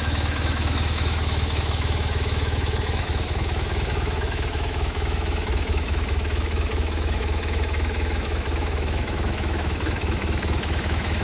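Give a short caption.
BMW R1200RT-P's 1200cc boxer twin engine idling steadily.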